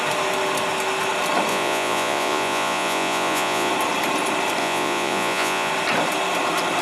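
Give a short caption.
A drill press boring through a metal sword-pommel blank.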